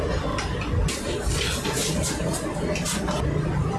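Handling noise from a 102 mm refractor tube and its equatorial mount as the tube is fitted onto the mount: a low thump about a second in, then a string of short clicks and rubs from the parts.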